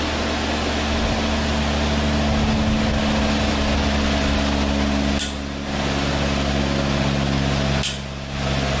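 Caulking gun working around a wall sleeve: two sharp clicks, about halfway through and again near the end, over a steady hum.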